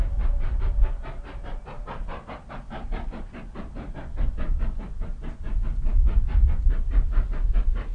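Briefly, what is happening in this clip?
Denver & Rio Grande Western K-36 narrow-gauge steam locomotive working, its exhaust beating in a fast, even chuff with steam hiss and rail noise.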